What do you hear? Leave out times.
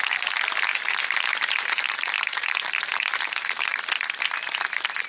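Audience applauding with a few shouts.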